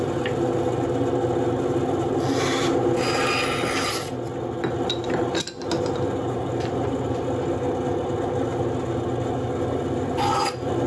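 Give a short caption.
WEN 3939 9-inch bandsaw running with a 1/4-inch blade, ripping thin strips off wood planks: a steady motor and blade hum under the rasp of the blade cutting.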